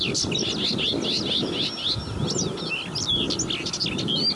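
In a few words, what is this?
bird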